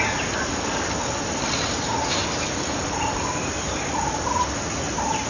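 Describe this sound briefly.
A steady, high-pitched insect drone from the surrounding scrub, with scattered short bird chirps over it.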